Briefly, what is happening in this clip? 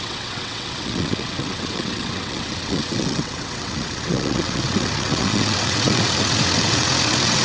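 Cessna light aircraft's piston engine and propeller running steadily at low power, with gusts of wind on the microphone.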